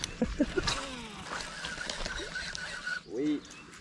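A man's short laugh at the start, then a quiet stretch with a few faint pitched sounds, including falling glides about a second in and a short call near the end.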